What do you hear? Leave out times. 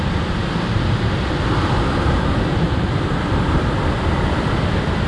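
Wind buffeting the microphone: a steady low rumbling rush.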